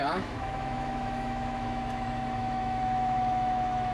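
John Deere 6135M tractor engine heard from inside the cab, running steadily at about 1900 rpm with the hand throttle pushed fully forward, held at that preset speed. A steady low hum is joined by a steady higher whine about half a second in.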